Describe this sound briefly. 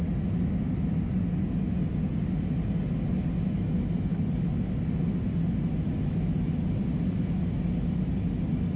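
Steady low drone inside the passenger cabin of an Airbus A320-232 jet airliner, from its IAE V2500 engines and the air around the fuselage.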